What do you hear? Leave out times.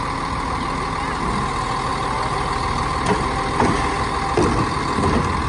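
Automated side-loader garbage truck running while its hydraulic arm grabs a garbage cart, lifts and dumps it into the hopper, and sets it back down, with a steady whine under the engine. A few clanks of the claw and cart.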